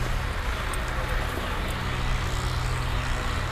berlin, frobenstr, tree cut and street prostitution
prostitutes on the street speaking to passengers, the sound of a machine saw cutting trees
soundmap d: social ambiences/ listen to the people - in & outdoor nearfield recordings
frobenstrasse